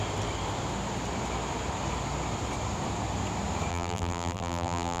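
Steady low rumble of outdoor background noise, with a faint steady high whine above it.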